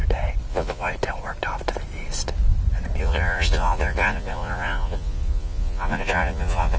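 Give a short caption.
Men whispering to each other in short, hushed exchanges, with a steady low rumble underneath.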